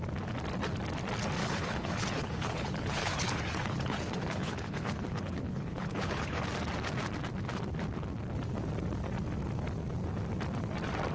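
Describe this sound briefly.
Motorbike engine running steadily while riding, under a loud low rumble of wind buffeting the microphone.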